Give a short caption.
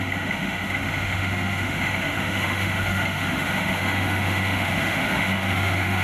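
Kubota DC-70 Plus combine harvester's diesel engine and machinery running steadily under load, a low drone that rises and falls in a slow regular beat under a dense mechanical clatter.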